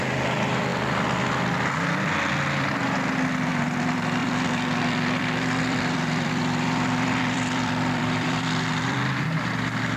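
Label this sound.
tractor engine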